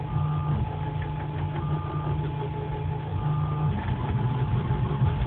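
Orca v0.3 3D printer running a print: a steady mechanical hum from its stepper motors, with a brief higher whine about every second and a half as the print head moves.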